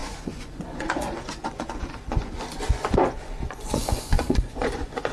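Thick plastic lid of a lab scanner lifted off its base and set down: scattered knocks, clicks and scrapes, with one sharp knock about three seconds in.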